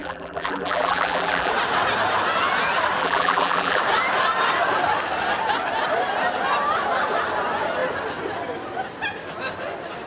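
Studio audience laughing, a continuous wash of many voices that eases off somewhat near the end.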